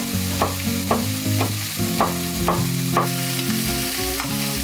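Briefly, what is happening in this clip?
Chef's knife chopping on a wooden cutting board: quick runs of knocks through block tofu.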